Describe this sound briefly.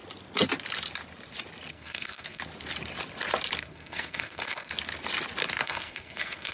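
Slime being squeezed and pressed by hand.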